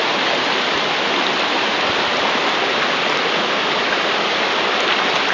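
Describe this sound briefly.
Mountain stream rushing steadily over rocks and a rock ledge.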